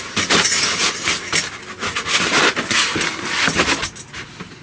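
White foam packing rubbing and scraping as the CNC 3018's aluminium base frame is worked out of it: a run of short, irregular rustling scrapes.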